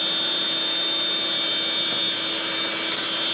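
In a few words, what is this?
motor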